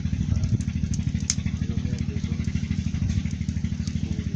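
A small engine running steadily, a rapid, even low throb, with a few faint crackles over it.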